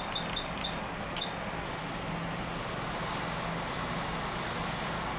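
A run of quick light ticks, then about two seconds in a hot air rework station starts blowing with a steady hiss and a thin high whine, reflowing a piece of solder onto a repaired pad on a phone logic board.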